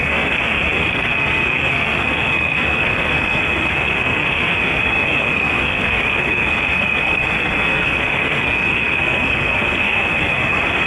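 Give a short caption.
Crickets trilling steadily at night as one continuous high-pitched note, over a constant hiss from the webcam microphone.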